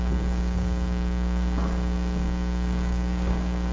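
Steady electrical mains hum in the microphone and sound system, with a few faint, soft knocks scattered through it.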